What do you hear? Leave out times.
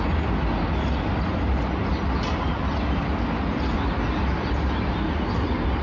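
Steady, distant city traffic hum from a high-rise view, with a few faint bird chirps.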